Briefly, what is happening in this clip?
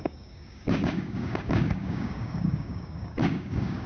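Aerial firework shells bursting in rapid succession, close up.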